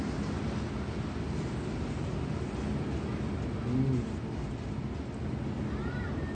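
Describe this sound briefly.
A steady low rumble and hum run throughout.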